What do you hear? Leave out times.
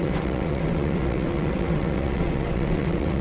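Scania L94UB single-deck bus's diesel engine and drivetrain running while it drives along, heard from inside the passenger saloon: a steady low rumble with a faint whine that slowly rises in pitch as the bus gathers speed.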